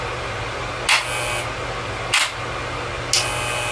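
Electric hair clippers switched on about three seconds in, then buzzing steadily. Before that, a steady low hum and two short, sharp breathy bursts.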